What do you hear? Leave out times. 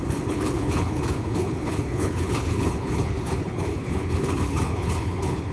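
Electric trams running along street track: a steady rumble of steel wheels on rails with a faint high whine.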